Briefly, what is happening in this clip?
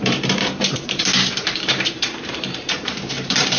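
Packing tape and brown paper being picked, cut and torn open on a wrapped parcel.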